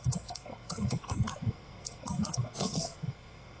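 Computer keyboard keys and mouse buttons clicking in quick, irregular taps, with a couple of short pauses.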